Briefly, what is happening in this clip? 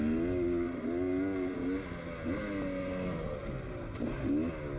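KTM 300 two-stroke dirt bike engine heard from on board, revving up and down as the throttle is opened and closed.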